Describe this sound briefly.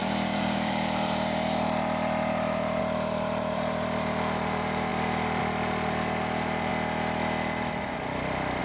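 Small engine of a portable generator running steadily.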